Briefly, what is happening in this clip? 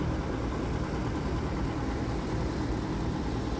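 Truck-mounted water well drilling rig's diesel engine running steadily as it powers the raising of the mast.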